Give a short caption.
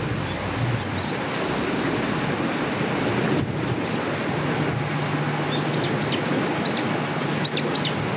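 Steady wash of sea surf with wind on the microphone.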